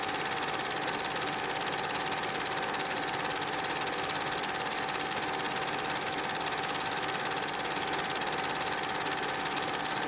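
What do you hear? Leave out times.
Cine film projector running: an even mechanical whirr with a constant tone.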